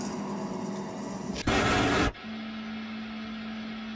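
A quiet, hissy film soundtrack, cut off about one and a half seconds in by a loud burst of TV static lasting well under a second. A steady low hum with faint hiss follows.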